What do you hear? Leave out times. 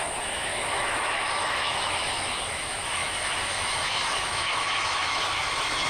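Jetstar Airbus A320 jet airliner on final approach.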